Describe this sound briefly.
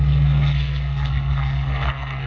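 WWII propeller fighter plane, a Bell P-39 Airacobra, with its piston engine at takeoff power as it lifts off and climbs, giving a loud steady drone.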